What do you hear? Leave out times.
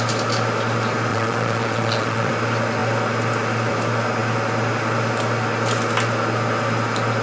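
A steady low electrical hum runs throughout.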